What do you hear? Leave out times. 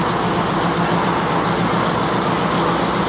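Diesel locomotive engine running steadily with a low hum.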